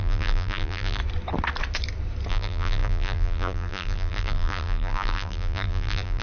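Close-miked chewing of sticky glutinous rice and meat zongzi: irregular wet mouth clicks and smacks, with chopsticks tapping and pulling at the rice on the dish, over a steady low hum.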